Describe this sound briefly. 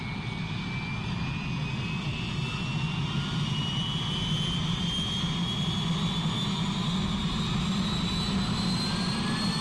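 Bell UH-1 Huey's turbine engine starting up.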